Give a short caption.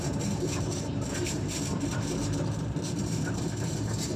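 Historic tram running along the rails at speed: a steady rumble of wheels and running gear.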